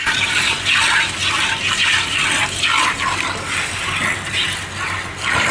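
Cow being milked by hand into a steel bucket: squirts of milk from alternating teats hiss into the froth in the pail, about two a second.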